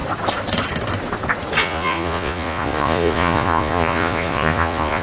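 Soup boiling in a wide pan, bubbling and popping steadily. A few sharper clicks and light plops come as radish slices are dropped into the broth.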